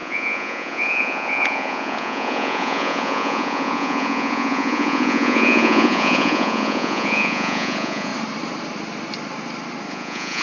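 A motor vehicle passing by, its engine and road noise swelling to a peak about halfway through and then fading away. A few short high chirps come early on, and there is one sharp click near the end.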